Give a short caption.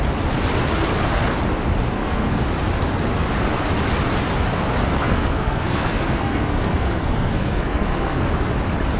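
Rushing whitewater of the James River rapids in flood: a steady, even roar of churning water.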